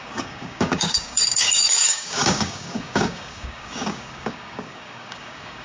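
A steel wrench and steel mounting brackets clinking against the nuts and studs of a brake booster as they are adjusted. A cluster of clinks and short rattles with brief metallic ringing comes from about a half to three seconds in, then a few lighter taps.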